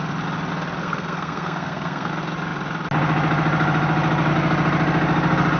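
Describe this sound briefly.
Super Kama 14 HP single-cylinder diesel engine running steadily on its break-in run.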